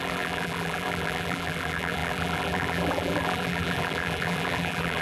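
Rally car engine running at a steady idle as the car creeps in at low speed. A faint voice is heard briefly near the middle.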